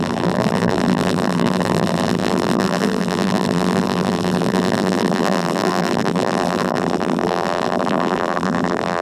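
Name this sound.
dirt bike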